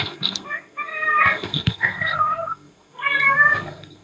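A cat meowing: a short call, then two long, wavering meows, with a sharp click between them.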